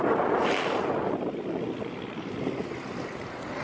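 Cars pulling away across a parking lot: engine and exhaust noise, loud at first and fading over a few seconds, with a short sharper sound about half a second in.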